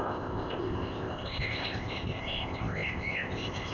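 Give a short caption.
Caged parrots, lovebirds among them, chirping.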